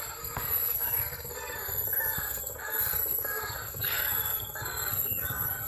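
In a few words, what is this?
bird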